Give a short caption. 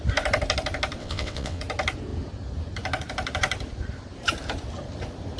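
A squirrel chattering: bouts of rapid, harsh clicking calls repeated again and again, typical of a squirrel's alarm chatter.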